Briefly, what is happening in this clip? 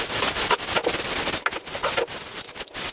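Paint roller on an extension pole rolling wet sealer over a textured drywall ceiling.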